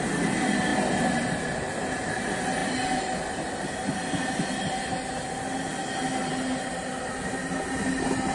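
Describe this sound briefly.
Empty freight wagons rolling past close by: a continuous rumble and rattle of wheels on rail.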